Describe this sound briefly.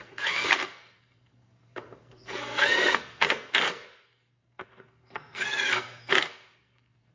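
Hitachi 18-volt cordless driver tightening the 10 mm bolts that hold an engine control module to its mount.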